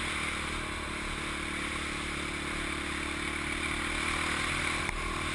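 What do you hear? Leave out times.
Motorcycle engine running at speed with wind rushing over the microphone, the engine pitch sliding down as the bike slows.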